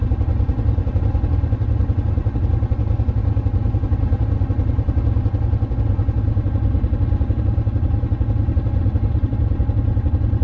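Quad (ATV) engine running steadily while being ridden, an even, unchanging engine hum.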